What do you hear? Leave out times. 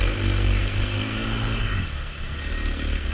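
Dirt bike engine running along a trail, its revs rising and falling over a heavy low rumble.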